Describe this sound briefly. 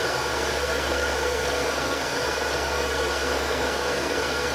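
Heat pump machinery and its variable-frequency drive running: a steady mechanical hum and whir made up of many fixed tones over a low drone.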